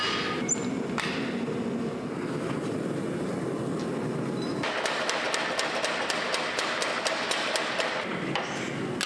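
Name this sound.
forging hammer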